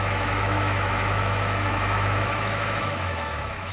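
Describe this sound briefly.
A JCB 3DX backhoe loader's diesel engine running steadily while the backhoe arm digs soil.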